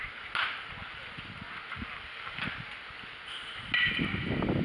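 A few sharp cracks of baseballs striking glove or bat, one about half a second in and a louder one about four seconds in with a brief ringing tail. A low rumble of wind on the microphone follows.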